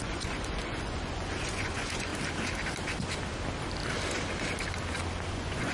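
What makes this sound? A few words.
scraping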